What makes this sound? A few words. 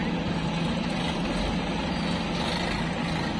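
diesel engine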